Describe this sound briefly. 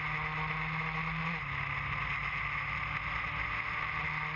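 2008 Yamaha R1's inline-four engine running at cruising speed under a constant rush of wind noise. Its pitch holds mostly steady.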